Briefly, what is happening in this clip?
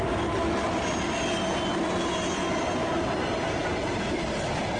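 2TE116 twin-section diesel freight locomotive approaching with a long train of loaded hopper wagons.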